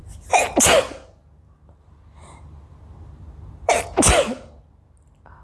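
A woman sneezing twice, about three seconds apart, each sneeze coming in two quick bursts; the sneezes are set off by black pepper in her nose.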